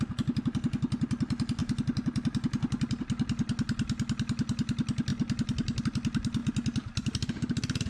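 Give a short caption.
Harbor Freight Predator single-cylinder engine on a minibike, idling.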